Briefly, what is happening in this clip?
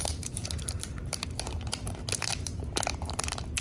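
A trading-card booster pack wrapper being crinkled and torn open by hand, a hard-to-open pack: a dense run of irregular crackles and rips.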